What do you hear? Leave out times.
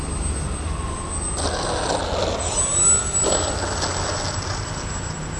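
Strong wind buffeting the microphone as a heavy low rumble, with the motors of an RC model N250 airliner in flight.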